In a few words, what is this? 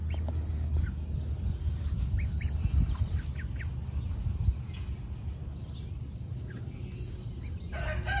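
rooster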